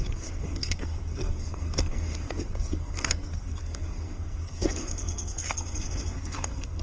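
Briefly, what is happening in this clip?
Wet creek-bank mud being dug out at the waterline with a wooden-handled digging tool: irregular scrapes, squelches and knocks, with some water sloshing, as a pocket hole is cut into the bank.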